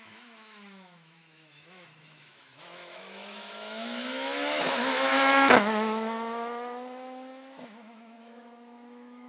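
A Skoda Fabia S2000 rally car's engine at full throttle. It approaches and passes close about five and a half seconds in with a sharp crack, then pulls away with its revs climbing steadily. Two short breaks in the engine note near the end are gearshifts.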